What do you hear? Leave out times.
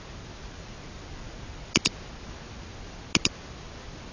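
Computer mouse clicking.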